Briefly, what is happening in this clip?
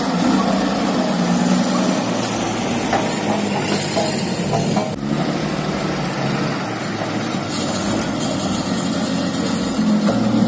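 Old forklift's engine running and working, its speed rising and falling as it maneuvers.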